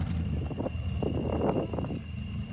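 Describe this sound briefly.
Battered Dodge Durango's engine running as the SUV drives slowly over rough, muddy ground, with a steady high-pitched whine over the low engine rumble and a few short irregular noises.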